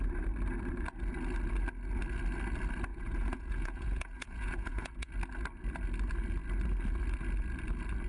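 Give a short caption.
Mountain bike ridden fast over a wooden plank boardwalk: a loud, constant rumble and rattling clatter from the tyres on the boards, with heavy wind buffeting on the camera's microphone.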